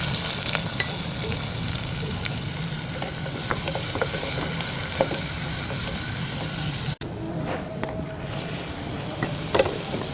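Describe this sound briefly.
Hot oil sizzling in a pressure cooker pot as sliced onions fry in it, with a spatula scraping and tapping against the pot as they are stirred.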